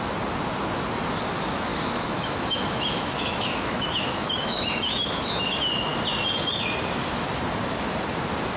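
Steady faint background hiss, with a small bird singing a run of short, quick notes from about two seconds in until about six and a half seconds in.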